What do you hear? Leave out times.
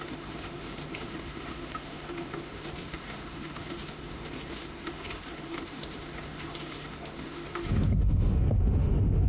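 Light drizzle falling and dripping, a faint patter of fine drops.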